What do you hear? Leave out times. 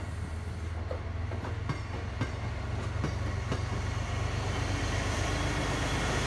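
MBTA commuter rail train's bilevel coaches rolling slowly past.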